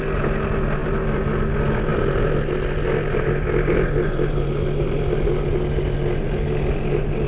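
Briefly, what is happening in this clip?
Scroll saw running steadily, its reciprocating blade cutting through a thin board, over a steady motor hum.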